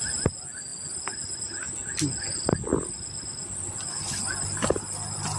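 Insects trilling: a steady high-pitched drone with shorter calls repeating over it. A few sharp clicks come about a half, two and a half and five seconds in.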